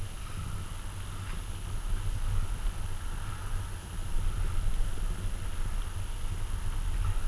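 Wind buffeting the microphone, a gusty low rumble that rises and falls.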